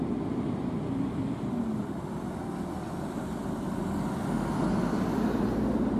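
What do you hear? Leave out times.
Emergency vehicles driving past in convoy.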